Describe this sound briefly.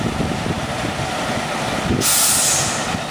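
Charter coach buses letting off compressed air.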